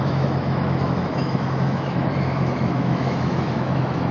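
Tourist road train, a wheeled locomotive-styled tractor pulling open carriages, driving past with a steady low engine hum over general outdoor noise.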